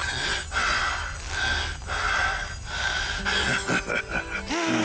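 A man straining with effort: hard gasps and breaths through clenched teeth, turning near the end into pitched, strained grunts. Under it runs a low steady rumble that stops just before the end.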